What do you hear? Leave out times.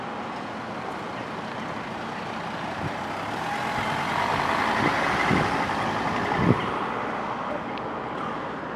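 A road vehicle passing by.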